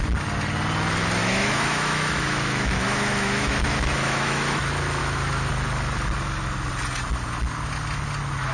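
Cheetah race car's engine heard from the open cockpit, revving up under acceleration and then easing back about halfway through, over a steady rushing hiss of wind and spray.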